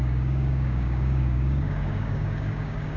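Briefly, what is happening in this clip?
4x4 vehicle engine running while driving, its pitch moving up and down with the revs.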